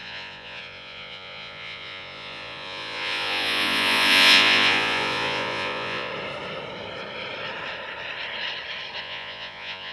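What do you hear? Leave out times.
Radio-controlled ViperJet model's small gas turbine whining steadily in flight.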